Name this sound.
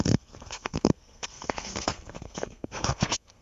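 handling noise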